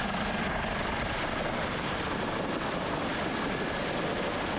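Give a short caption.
Loud, steady rotor and twin-turbine noise of an MH-65 Dolphin helicopter, heard from inside the cabin with the side door open, with a thin steady high whine above it.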